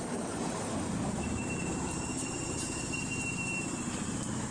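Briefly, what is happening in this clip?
Bakerloo line tube train (1972 Stock) running on the track.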